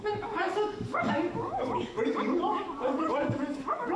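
Dog-like whimpering and yipping: a run of short cries that slide up and down in pitch.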